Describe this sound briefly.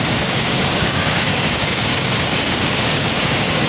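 A steady, even hiss with no distinct events; nothing of the cast stands out above it.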